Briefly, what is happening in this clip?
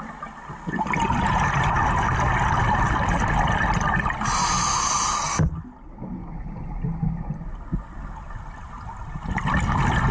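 Scuba diver breathing through a regulator.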